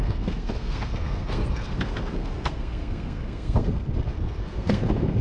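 Low rumble of an idling bus, with wind on the microphone and scattered knocks and clatter of suitcases being stowed in its luggage hold.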